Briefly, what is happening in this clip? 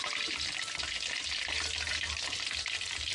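Catfish pieces deep-frying in a wok of hot oil, a steady crackling sizzle; the fish is cooked through.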